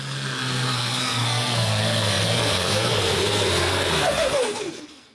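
Pulling tractor's engine running hard at high power, loud, with a strong rushing exhaust noise over a steady low drone. About four seconds in its pitch falls away as the engine winds down, and the sound fades out.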